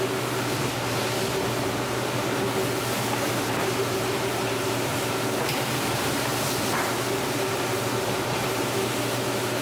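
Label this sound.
floor scrubber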